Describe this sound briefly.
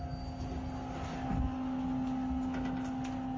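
Otis Series 5 elevator machine's motor starting up and running with a steady hum.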